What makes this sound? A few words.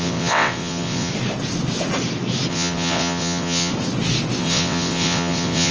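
writing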